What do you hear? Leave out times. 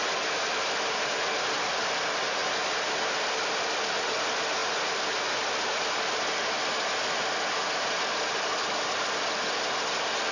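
Kubota DR575 five-row rice combine harvester running steadily while cutting rice, its engine and harvesting machinery making a loud, even noise.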